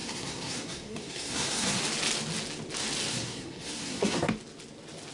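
Clear plastic bag crinkling and rustling as a helmet is pulled out of it, with a louder crackle just before it stops about four and a half seconds in.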